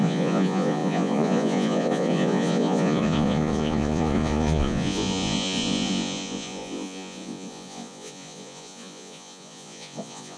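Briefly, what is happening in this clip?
Scuba diver breathing through a regulator underwater.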